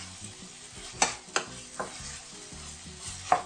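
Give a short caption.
Tomato wedges and green onion sizzling in a nonstick frying pan while being stirred with a wooden spatula.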